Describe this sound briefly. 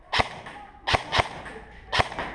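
Airsoft guns firing single shots, about seven sharp cracks at irregular intervals with a short echo after each.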